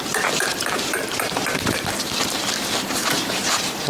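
A litter of seven-week-old Rottweiler puppies scrambling over the pen floor and jumping at their owner: a run of irregular small clicks and taps, with one heavier thump a little before halfway.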